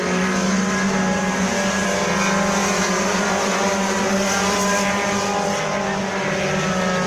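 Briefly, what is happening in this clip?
A field of Hornet-class compact race cars running laps on a dirt oval, several engines heard at once. Their pitches rise and fall as the cars accelerate, lift and pass.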